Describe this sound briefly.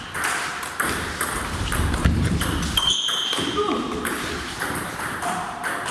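Table tennis ball struck back and forth in rallies: a quick run of sharp pings and clicks off the bats and the table, with a short pause between points.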